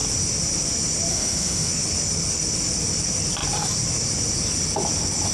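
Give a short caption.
Steady high-pitched chirring of insects, like crickets, throughout. Occasional short clicks and knocks from wooden casing pieces and a battery pack being handled on a workbench.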